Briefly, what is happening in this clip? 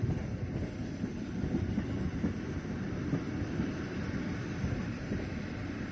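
Passenger coaches of a locomotive-hauled train rolling past, a steady rumble of wheels on rail with a rhythmic clickety-clack over the rail joints.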